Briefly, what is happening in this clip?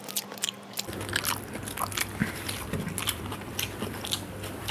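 Close-miked mouth sounds of a man eating Maggi instant noodles by hand, chewing with many wet smacks and clicks.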